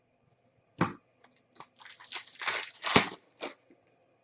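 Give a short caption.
Plastic card sleeves and holders crinkling and rustling as trading cards are handled and sleeved, with sharp clicks. It comes in three spells.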